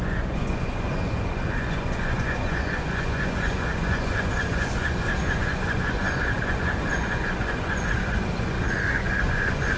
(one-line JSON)
{"title": "Nangang Park, Taipei - Frogs calling", "date": "2012-03-06 14:26:00", "description": "Frogs calling, Rode NT4+Zoom H4n", "latitude": "25.04", "longitude": "121.59", "altitude": "16", "timezone": "Asia/Taipei"}